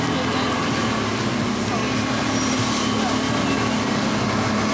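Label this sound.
car engine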